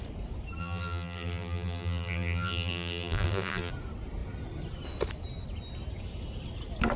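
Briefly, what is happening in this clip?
A miniature tractor's small electric motor spins a toy circular saw blade steadily.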